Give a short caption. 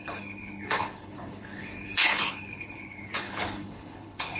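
Glasses and ceramic plates clinking and knocking against each other and the wire racks of a dishwasher as they are handled, in irregular sharp clinks with short pauses between.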